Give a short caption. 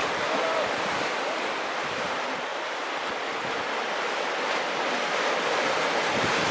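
Sea surf washing and breaking over rocks.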